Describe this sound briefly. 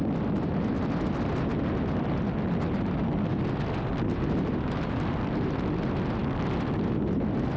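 Steady wind noise from air rushing over a wing-mounted camera on a glider in flight.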